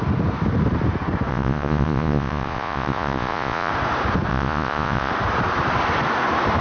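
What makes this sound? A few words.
wind noise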